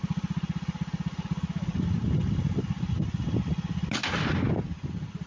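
A single gunshot about three and a half seconds in, a sharp crack with a short fading tail, over the steady low chug of an idling engine.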